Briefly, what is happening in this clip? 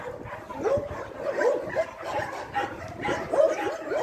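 Several dogs giving many short, overlapping calls in quick succession, a mix of barks, yips and whines.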